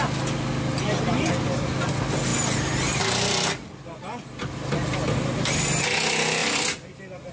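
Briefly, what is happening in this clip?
Voices talking over a steady low engine hum.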